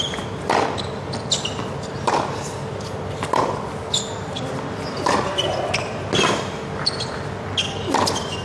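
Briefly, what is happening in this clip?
Tennis balls struck by racquets in a long rally on a hard court.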